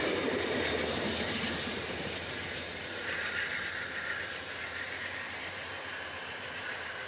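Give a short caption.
Amtrak stainless-steel passenger cars rolling past close by on their wheels and rails, the sound fading steadily as the train moves away.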